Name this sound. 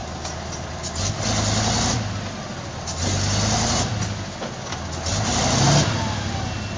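vehicle engine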